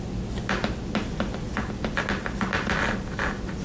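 Precision screwdriver turning a tiny screw into a small drone part by hand: a run of light, irregular clicks and scrapes beginning about a second in, over a faint steady hum.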